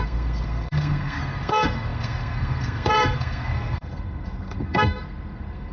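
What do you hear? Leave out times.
Horns of several Hyundai cars sounded one after another, mostly in short toots, some in quick pairs.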